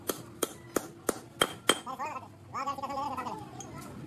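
A hammer tapping a tool held on the valve spring retainers of a three-cylinder cylinder head: sharp metallic strikes about three a second, six in the first two seconds. A man's voice is heard briefly in the middle.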